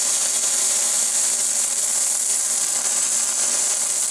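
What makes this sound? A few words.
welder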